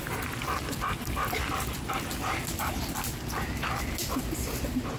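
A dog panting with short, repeated whimpers.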